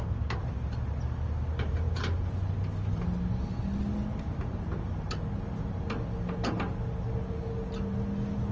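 Hand screwdriver driving the mounting screws into a pellet grill's metal hopper: a few sharp clicks and ticks, scattered a second or more apart, over a steady low hum.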